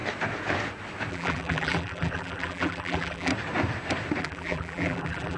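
Irregular scraping and clicking of hand tools cutting and chipping plaster, over the low hum and hiss of an old tape recording.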